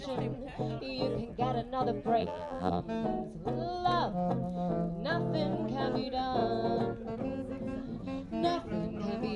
This singer performed while I was walking through Victoria Park Food Market.
MixPre 3 with 2 x Sennheiser MKH 8020s
Greater London, England, United Kingdom, 28 December 2019